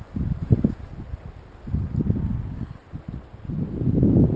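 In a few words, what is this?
wind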